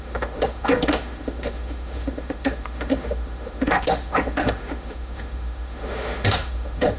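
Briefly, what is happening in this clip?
Metal bolt of a Marlin 1895 lever-action rifle being slid back into its receiver.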